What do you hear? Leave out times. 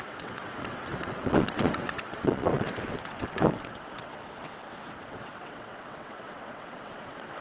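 Wind buffeting the microphone in stormy weather.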